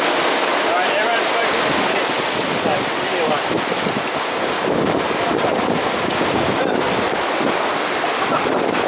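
Steady hiss of surf washing on the beach, mixed with wind on the microphone, with faint voices now and then.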